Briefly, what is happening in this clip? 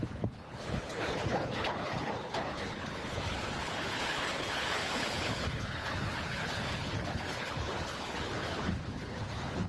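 Metra commuter train of bilevel coaches rolling through the station with a steady rumble and hum.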